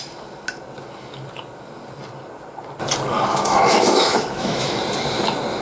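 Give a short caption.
Eating sounds: a metal spoon scraping a ceramic plate and chewing of soft omelette and rice in thick sauce.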